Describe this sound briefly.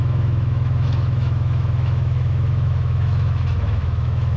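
Engine of a Gator utility vehicle running steadily under load as it rides down a rough trail, a constant low drone with scattered knocks and rattles over it.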